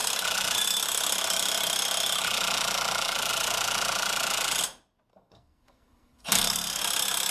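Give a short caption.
Milwaukee M18 2763 half-inch cordless impact wrench hammering in three long bursts with short pauses between. It is working to break loose a one-inch bolt torqued to about 680 ft-lbs, and it takes a lot of work to get it off.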